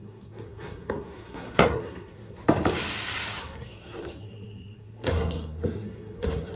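Packing tape being pulled off a large cardboard box and its flaps handled: a few sharp clicks, a tearing hiss about two and a half seconds in lasting about a second, then several knocks and thumps of cardboard near the end.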